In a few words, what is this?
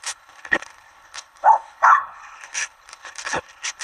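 dog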